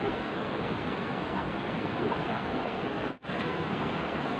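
Steady rush of a small river waterfall and rapids, cutting out for a moment about three and a half seconds in.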